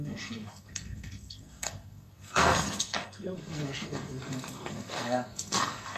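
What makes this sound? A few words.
bang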